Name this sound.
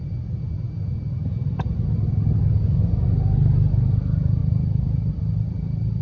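rumble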